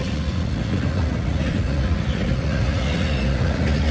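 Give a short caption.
Nathan Airchime K5HLB five-chime horn on a freight locomotive sounding the grade-crossing signal, long, long, short, long, over the steady low running of the diesel engine. As the last long blast ends, the train passes close and the sound becomes a loud rush of locomotive and wheel noise.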